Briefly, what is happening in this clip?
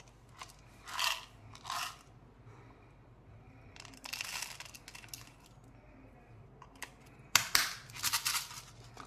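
Candy wrappers and small packets being handled and torn open: irregular bursts of crinkling and tearing with sharp clicks, separated by quiet gaps.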